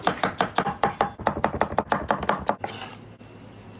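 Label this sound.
knife chopping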